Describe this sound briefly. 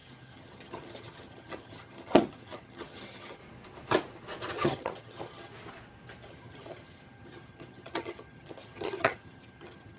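Cardboard box being handled and worked on by hand: scattered sharp knocks, taps and scrapes of cardboard, irregular and spread throughout.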